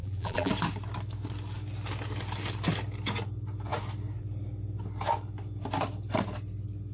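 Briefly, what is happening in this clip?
Plastic product packaging being opened and handled: crinkling and tearing, with scattered sharp clicks and snaps, over a steady low hum.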